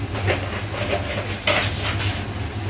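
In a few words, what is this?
frying pan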